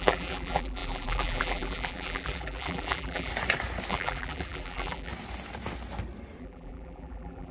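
Red plastic bubble-wrap bag and yellow padded envelope crinkling as they are handled to unwrap a small lens adapter. The crinkling is a dense crackle of small clicks and stops about five and a half seconds in.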